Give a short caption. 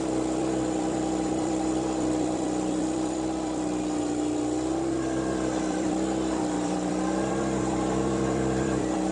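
Mustang 310 skid steer's engine running steadily at working speed, its pitch dipping and recovering a few times as it pushes snow with the loader.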